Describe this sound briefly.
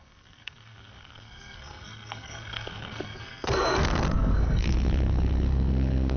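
Electric motor and propeller of an E-flite Apprentice RC trainer plane, heard from a camera on its fuselage.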